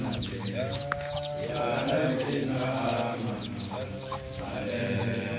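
Outdoor animal calls: rapid high chirps repeating several times a second, with a few drawn-out lower calls about a second long, the clearest about half a second in.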